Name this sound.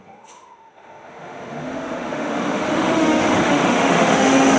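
fire engine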